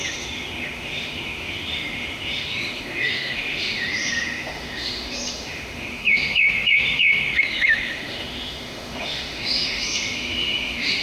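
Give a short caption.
High-pitched chirping calls of small animals coming in bursts of quick repeated notes, several times over, with a faint steady low hum underneath.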